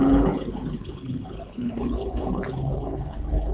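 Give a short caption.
Toyota Hilux pickup rolling slowly past at close range, a steady low engine and tyre rumble.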